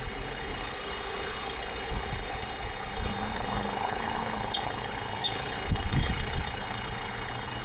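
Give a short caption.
Road traffic.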